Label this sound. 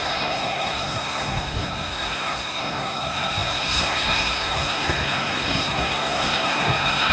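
jet engine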